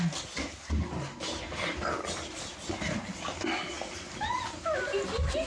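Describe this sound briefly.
Young cocker spaniel puppies whimpering.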